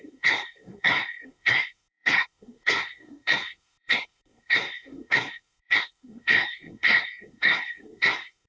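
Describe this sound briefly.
Kapalabhati breathing.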